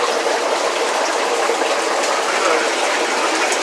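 Steady rush of running and splashing water from aquarium tanks.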